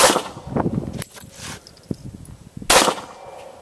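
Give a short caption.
Handgun shots fired at steel plate targets, about nine in all.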